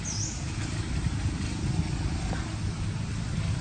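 A motor vehicle engine running nearby as a steady low rumble, with one brief high chirp about a third of a second in.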